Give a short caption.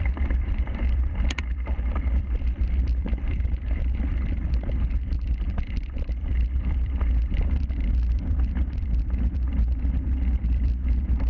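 Wind buffeting the microphone of an action camera riding on a cyclocross bike at speed, a heavy steady rumble, with scattered sharp knocks and rattles as the bike runs over rough grass and tarmac.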